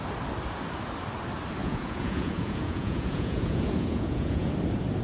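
Ocean surf breaking and washing up a sandy beach, a steady rushing that grows a little louder about one and a half seconds in.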